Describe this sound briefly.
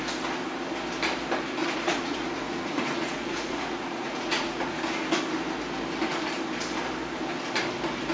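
HP LaserJet Pro M402d laser printer running a long, continuous two-sided print job.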